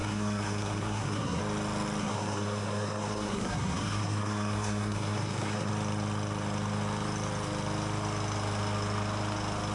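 Craftsman gasoline push mower engine running steadily while cutting grass.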